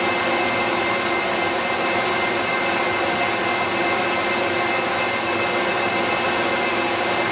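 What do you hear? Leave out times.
Steady drone of factory machinery, electric motors running with a constant whir and a steady high tone.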